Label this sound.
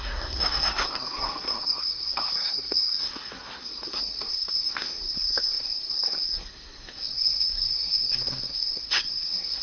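insect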